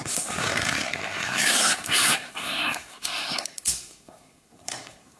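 Hands gripping and twisting a plastic-wrapped toy capsule while trying to open it: plastic film rubbing and crinkling for the first couple of seconds, then a few sharp clicks as the grip shifts.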